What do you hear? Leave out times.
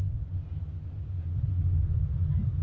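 Wind buffeting the microphone of a selfie-stick action camera as a tandem paraglider flies.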